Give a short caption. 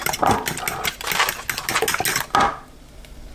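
A fork beating raw eggs in a bowl.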